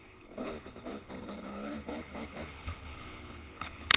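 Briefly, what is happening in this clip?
Dirt bike engine revving up and down as it climbs and picks its way over a rocky trail.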